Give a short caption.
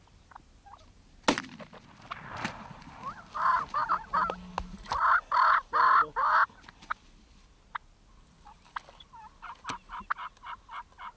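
Wild turkey gobblers, Merriam's and Rio Grande, gobbling again and again, several birds answering and overlapping one another.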